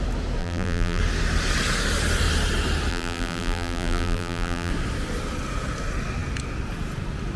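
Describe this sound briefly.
Outdoor ambience: a steady low rumble.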